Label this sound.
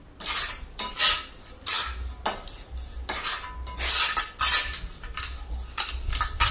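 trowel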